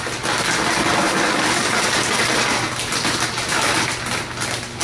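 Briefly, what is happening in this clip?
Clear plastic bag crinkling and rustling as raw shrimp are shaken inside it to coat them in oat fiber.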